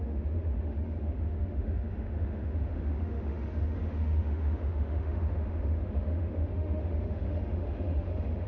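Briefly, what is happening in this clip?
Norfolk Southern freight train's cars rolling past at a distance, a steady low rumble throughout.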